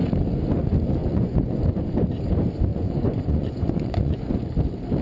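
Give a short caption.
Wind buffeting the microphone of a handlebar-mounted action camera as a full-suspension mountain bike rolls along at speed.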